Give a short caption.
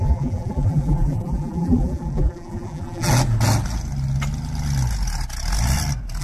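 Engine of a four-wheel-drive cab-over truck loaded with firewood, working hard as it drives through soft ploughed dirt.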